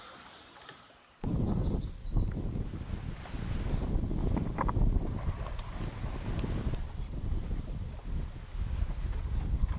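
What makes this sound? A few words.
wind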